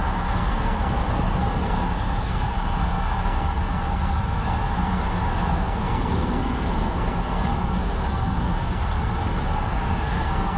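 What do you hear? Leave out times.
Steady rush of wind on the microphone with tyre and road noise from a road bike ridden at about 50 km/h on asphalt.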